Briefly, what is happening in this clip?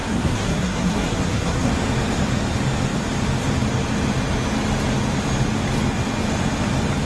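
Steady flight-deck noise of an Airbus A319-112 on final approach, powered by CFM56 turbofans: an even rushing noise with a steady low hum and no breaks or events.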